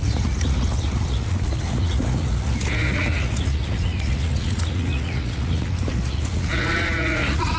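Sheep and lambs bleating as the flock comes in: one short bleat about a third of the way in, then a longer wavering bleat followed by a shorter one near the end, over a steady low hum.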